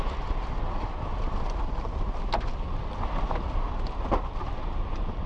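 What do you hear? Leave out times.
Suzuki Jimny driving along a narrow mountain road: steady engine and road rumble with frequent clicks and knocks from the bumpy surface.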